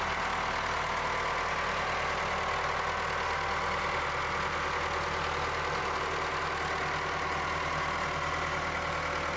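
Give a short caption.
Ford farm tractor engine running steadily as the front loader moves a farm fuel tank.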